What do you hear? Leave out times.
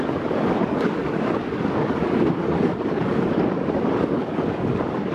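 Storm wind blowing hard across the microphone in a steady, unbroken rush, with rough, wind-whipped water beneath it.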